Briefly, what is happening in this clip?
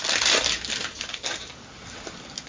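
Plastic trading-card pack wrappers being torn open and crinkled by hand.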